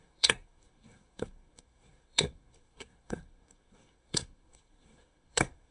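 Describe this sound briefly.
Thick slime being poked, stretched and squished by hand, giving sticky clicks and small pops.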